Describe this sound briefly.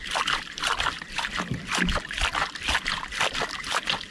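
Water sloshing and trickling against a small outrigger boat's hull, in dense, irregular little slaps and splashes.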